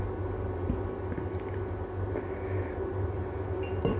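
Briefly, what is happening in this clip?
Close-up eating of pani puri (golgappas): crisp puri shells crunching as they are bitten, with chewing between bites.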